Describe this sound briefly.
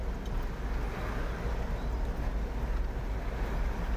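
Engine and road noise heard inside the cab of a moving vehicle, a steady low rumble with a few light rattles.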